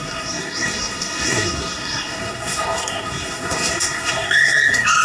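Puppy whining: three short high-pitched whimpers, one after another, in the last two seconds.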